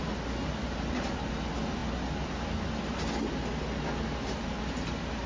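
Steady low rumble of a running HVAC furnace unit, with a few light knocks as its metal front panel is handled.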